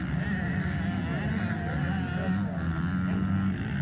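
Several motocross dirt bike engines running on the track, their pitch rising and falling as the riders rev through the turns.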